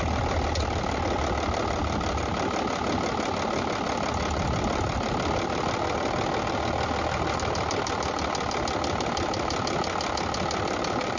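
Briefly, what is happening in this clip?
1987 Mitsubishi Fuso truck's diesel engine idling while its injector lines are cracked loose one at a time, a cylinder-drop test.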